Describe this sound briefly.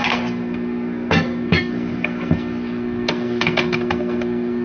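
A spatula knocking and clinking against the metal air fryer basket while a salmon fillet is turned over, a dozen or so irregular taps. Underneath is a steady appliance hum.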